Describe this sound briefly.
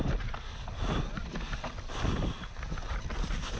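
An enduro mountain bike (YT Capra 29) descending a dirt forest trail at speed: tyres rumbling over the ground, wind buffeting the camera microphone, and frequent knocks and rattles from the bike over bumps and roots.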